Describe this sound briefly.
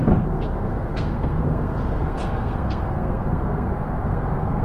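Light clicks and knocks from hands fitting the plywood firewall and its clamps, over a steady low background hum of a large hall.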